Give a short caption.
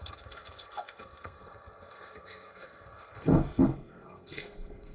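Close-miked eating sounds: quiet wet chewing and small mouth clicks.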